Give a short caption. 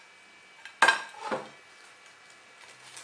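Kitchen knife sawing through the crisp, crunchy breadcrumb crust of a fried paneer finger.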